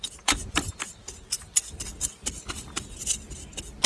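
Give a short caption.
A hand trowel digging and turning over soil.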